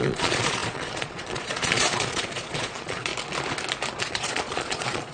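Plastic packaging crinkling and rustling in the hands as a shipped package is opened.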